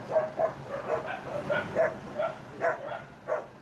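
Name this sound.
dog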